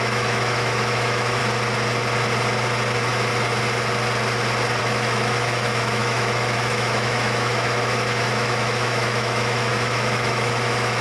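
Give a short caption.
Steady mechanical hum of a home-movie film projector running.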